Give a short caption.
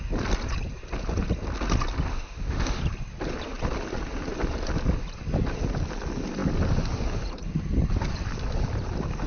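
Heavy wind buffeting on a chest-mounted camera's microphone during a fast downhill mountain-bike run. Under it, tyres rumble over dry dirt and rocks, and the bike gives frequent short knocks and rattles.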